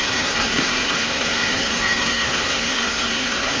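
Mazda engine idling steadily, a constant low hum, while its fuel injectors fire.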